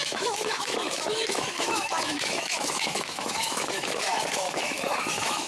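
A group of young people's voices shouting and calling out while they run, with many quick footfalls and knocks mixed in.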